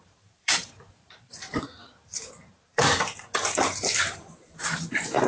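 Irregular short bursts of rustling and squishing from gloved hands handling food on a plate, with a sharper burst about three seconds in.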